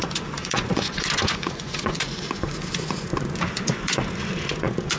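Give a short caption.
Old window tint film being peeled off car glass after steaming, crackling and ticking irregularly as it comes away, over a low steady hum.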